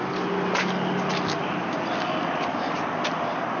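A steady low mechanical hum with a faint even drone, and one short click about a second in.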